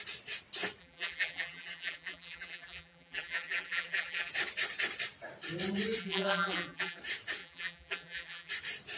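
Graphite pencil shading on paper: quick back-and-forth scratchy strokes, several a second, in runs broken by short pauses.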